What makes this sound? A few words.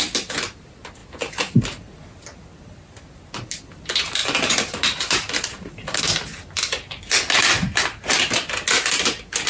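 plastic bag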